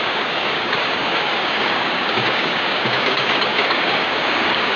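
A steady rushing hiss, with a few light clicks and taps from about three seconds in.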